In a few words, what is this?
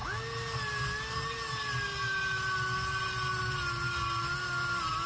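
die grinder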